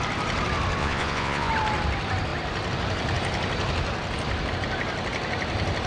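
The exposed engine of a stripped-down homemade parade vehicle running as it rolls past, a steady low rumble. A fainter siren-like tone slides down in pitch over about two seconds near the start.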